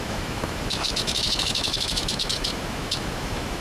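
Rattlesnake shaking its tail rattle: a rapid buzz of clicks starting about a second in and lasting under two seconds, then one lone click. It is the snake's defensive warning at the close approach.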